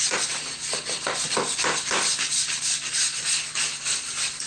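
Wire brush scrubbing a poured concrete wall along a crack in quick scraping strokes, about three a second, cleaning the surface before the crack is sealed. The scrubbing cuts off suddenly at the end.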